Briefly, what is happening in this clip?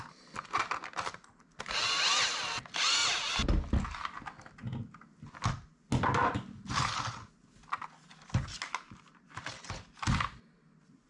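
Hard 3D-printed plastic parts being handled and fitted together, giving a run of sharp clicks and knocks.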